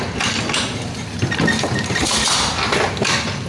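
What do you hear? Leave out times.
Honda Activa 110 scooter's engine being kick-started a few times, giving uneven bursts of mechanical cranking clatter without firing. The engine has a no-start problem, and the kicks are drawing petrol through the disconnected fuel hose to check fuel flow.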